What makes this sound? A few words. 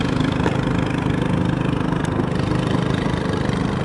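boat engine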